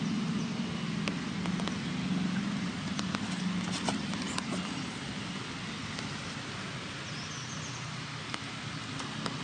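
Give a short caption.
Outdoor forest ambience.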